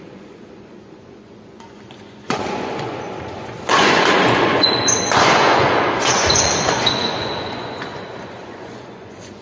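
Badminton rally: sharp racket strikes on the shuttlecock, about four over a few seconds, each ringing out in a large echoing hall. Short high squeaks come in the middle of the rally.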